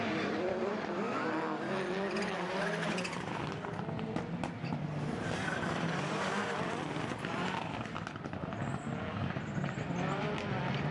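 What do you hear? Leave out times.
Autocross race cars' engines revving hard and dropping back again and again as they drive the dirt track, more than one car at a time.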